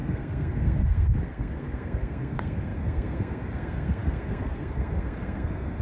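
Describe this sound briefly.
A putter strikes a golf ball.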